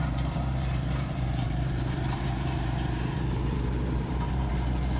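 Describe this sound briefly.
Roller compactor's engine running steadily at a constant speed as it rolls a compacted rock base, a loud, even drone with no revving.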